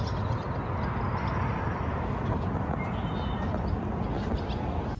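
Steady outdoor background noise, mostly low rumble, with a few faint bird chirps a little past halfway.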